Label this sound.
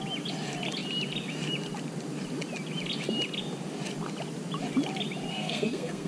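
bird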